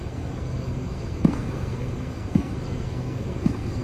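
Slow, soft footsteps: three dull thuds about a second apart over a low steady hum, with faint quick ticking above.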